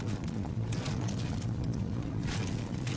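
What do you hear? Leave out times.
Clear plastic packaging crinkling in fits and starts as it is handled and worked open, over a faint steady low hum.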